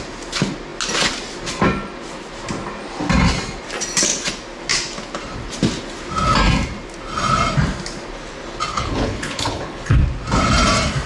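Steel truck axle and leaf-spring parts being handled and shifted on a concrete floor: irregular metal clanks and knocks, with heavy thuds about three and a half, six and a half and nine and a half seconds in.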